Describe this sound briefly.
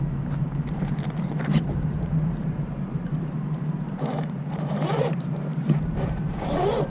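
A siren wails faintly, its pitch rising quickly, holding.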